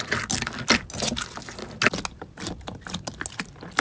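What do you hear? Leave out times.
Crunchy slime being squeezed and pressed by hand, making a dense run of small crackles and pops.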